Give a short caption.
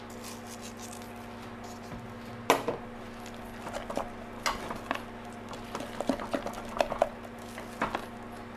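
Silicone spatula stirring and mashing potato into cream in a stainless steel saucepan: soft wet squelching with light taps and scrapes against the pan.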